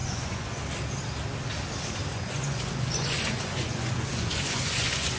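Macaques moving on dry leaf litter: a few short rustles of crisp leaves and brief faint squeaks from the monkeys, over a steady low background hum.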